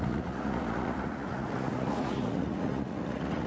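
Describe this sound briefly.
A vehicle driving, its engine and road noise blended with wind buffeting the microphone.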